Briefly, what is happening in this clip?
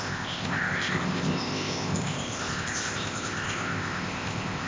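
Outdoor street ambience.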